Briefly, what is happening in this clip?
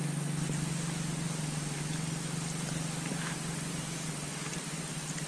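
A motor vehicle's engine running at a steady pitch, fading gradually as it draws away.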